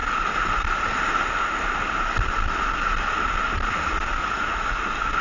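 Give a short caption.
Whitewater rapids rushing steadily around a kayak, with the splash of paddle strokes.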